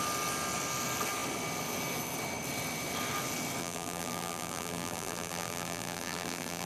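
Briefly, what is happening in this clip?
CNC machining centre's HSD angle-head aggregate milling a lock mortise into the edge of a wooden door.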